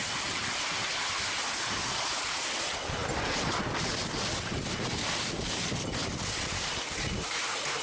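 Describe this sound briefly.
Kicksled runners scraping and hissing steadily over packed snow as dogs pull the sled along.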